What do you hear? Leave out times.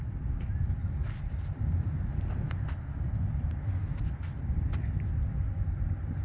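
Steady low outdoor rumble that flutters in level, with scattered light clicks over it.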